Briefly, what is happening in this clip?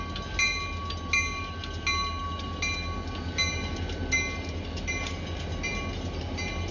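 Freight train led by EMD SD40-series diesel locomotives passing a grade crossing, with a steady deep engine rumble.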